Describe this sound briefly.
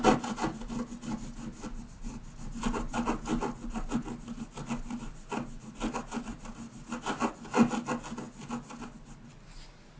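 A pointed wooden stylus scratching the black coating off a scratch-art page in rapid short strokes.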